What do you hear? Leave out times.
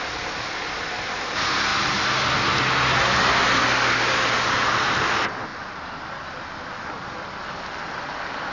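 Pile-driving rig hammering a foundation pile: a loud, fast, continuous clatter of blows over machine noise.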